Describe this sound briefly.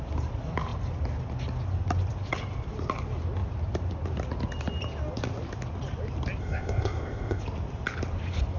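Pickleball paddles striking a hard plastic ball.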